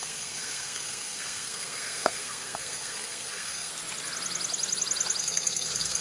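A bird's rapid, high-pitched trill of about ten notes a second, starting about three and a half seconds in, over faint outdoor background with a steady low hum. A single sharp click comes about two seconds in.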